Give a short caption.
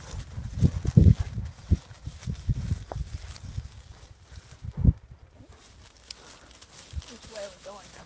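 A ridden horse stepping about on dry crop stubble, with a low rumble and two sharp thumps.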